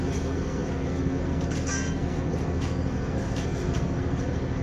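Steady drone of a city transit bus's engine and drivetrain heard from inside the cabin, with a constant low hum. A brief high-pitched tone sounds about two seconds in.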